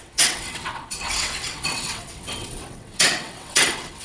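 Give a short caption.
Hammer tapping.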